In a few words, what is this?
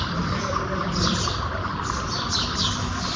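bird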